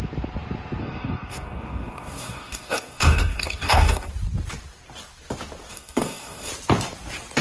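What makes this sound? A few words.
door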